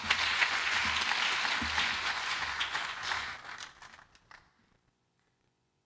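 Congregation applauding, a dense patter of many hands clapping that dies away about four seconds in.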